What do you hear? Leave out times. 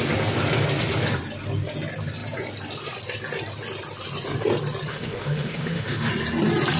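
Chicken curry gravy simmering in a pot while it is stirred with a wooden spatula, the spatula scraping the pot in irregular strokes.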